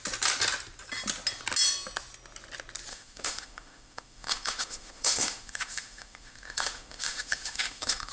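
Scissors snipping through packing tape on a small boxed item: irregular short cuts with rustling of the packaging between them.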